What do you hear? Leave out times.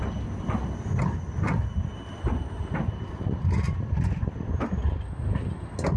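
Siemens Combino low-floor tram rolling slowly over track switches and rail joints: its wheels give a run of sharp, irregular knocks over a low rumble, with a faint high wheel squeal.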